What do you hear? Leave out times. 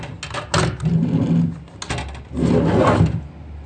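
Hard plastic toy race-track pieces being handled: irregular clicks, clacks and short scraping rubs as the parts knock and slide against each other.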